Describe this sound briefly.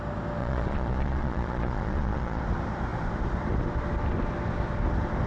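Diesel locomotive hauling a heavy freight train: its engine running steadily under load, with wheels rattling and clicking on the rails and wind on the microphone.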